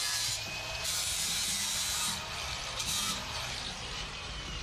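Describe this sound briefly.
Angle grinder with an 80-grit flap disc grinding the cut metal edge of the front bumper in three bursts, the last one brief, smoothing it so it is not sharp. After the last burst, the grinder's whine falls away as the disc spins down.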